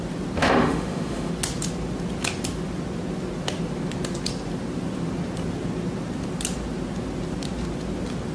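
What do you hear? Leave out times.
Side cutters snipping small 3D-printed resin parts off their supports, mixed with the light clicks of the parts being handled and set down on a cutting mat. The sharp snaps come irregularly.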